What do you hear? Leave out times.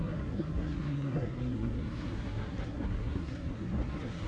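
Two-stroke engine of a 1984 surf jet running.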